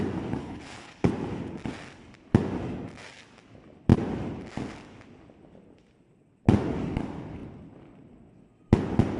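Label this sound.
fireworks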